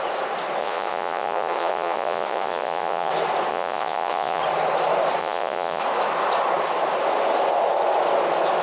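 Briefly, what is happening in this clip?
A bird calling.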